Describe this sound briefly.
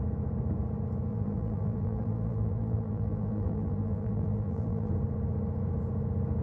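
Inside a KiHa 183 series diesel railcar on the move: a steady engine and running drone.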